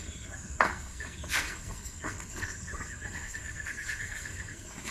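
Night insects chirping: a steady high trill, with a stretch of rapid pulsing chirps in the middle. Two short knocks sound in the first two seconds.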